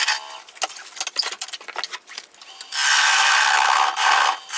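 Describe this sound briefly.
Gouge cutting a spinning spalted ash bowl blank on a wood lathe.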